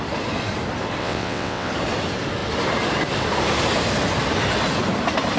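CSX double-stack intermodal freight train's last well cars passing close by, with steel wheels rumbling and clacking over the rail. The sound starts to fade near the end as the tail of the train goes by.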